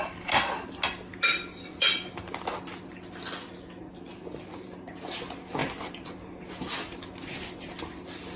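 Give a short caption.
Forks and spoons clinking and scraping against ceramic plates and a serving dish during a meal, in scattered sharp clinks.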